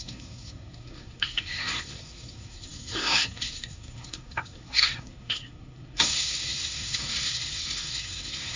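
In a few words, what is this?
sizzling batter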